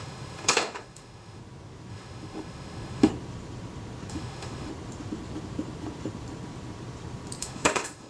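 Small metal clicks and taps of tweezers and a hinge pin being worked into the strut hinge of a Kodak Retina IIIc folding camera. There is a short cluster of clicks about half a second in, one sharp click about halfway through, and a quick flurry of clicks near the end.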